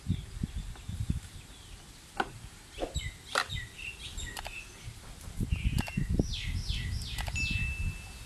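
Birds chirping in short calls and quick sweeps, over scattered clicks and low knocks from a screwdriver working at a scooter's plastic meter cover.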